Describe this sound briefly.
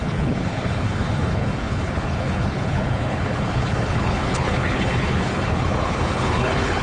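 City traffic heard from inside a moving taxi: a steady low engine and road hum.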